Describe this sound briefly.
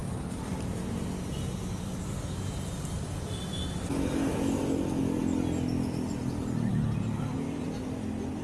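Road traffic heard from a moving bicycle: a steady rumble of traffic and wind on the microphone.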